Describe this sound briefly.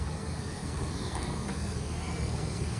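Steady sizzling of chopped offal frying in butter on a large flat steel griddle (tawa), over a continuous low rumble.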